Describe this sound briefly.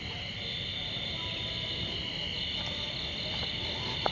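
Night insects trilling steadily: one sings in long trills with short breaks over a continuous high-pitched drone of others.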